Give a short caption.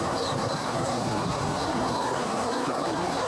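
Steady outdoor background noise, with faint short chirps and quick falling whistles from small birds scattered through it.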